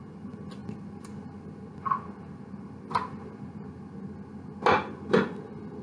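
Egg being cracked: a few light taps, then two sharp knocks about half a second apart as the shell is rapped against a hard edge.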